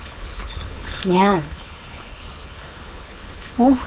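Crickets chirring in a steady high-pitched drone, with a woman's long moan, falling in pitch, about one and a half seconds in and another short vocal sound just before the end.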